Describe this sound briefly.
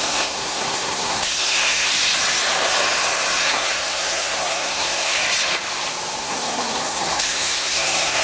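A CNC plasma cutting torch cutting steel plate gives off a loud, steady hiss.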